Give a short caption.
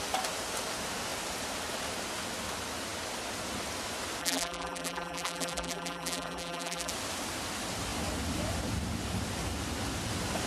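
Heavy rain falling steadily in a thunderstorm.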